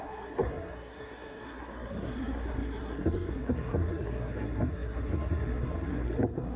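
An E531-series commuter train running past on the next track, with a steady rumble and irregular clacks as its wheels cross rail joints, heavier from about halfway through. There are brief steady tones near the start, like faint wheel squeal.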